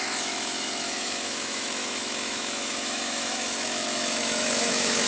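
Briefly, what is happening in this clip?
Small engines of two backpack power sprayers running steadily at high speed, with the hiss of liquid mist spraying from the hose lances.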